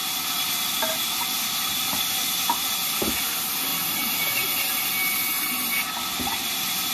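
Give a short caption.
Large vertical sawmill band saw running with a steady hiss and high whine while it rips a plank of timber fed along its table. A few sharp knocks of wood break in now and then.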